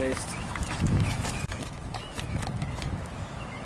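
Outdoor ambience: wind rumbling on the microphone, with scattered short sharp clicks and a few brief high chirps. A short voice sound comes at the very start.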